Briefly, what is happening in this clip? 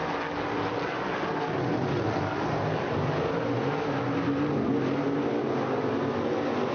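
A pack of UMP dirt modified race cars running their V8 engines hard at racing speed, several engines sounding at once in a steady loud drone whose pitches waver up and down.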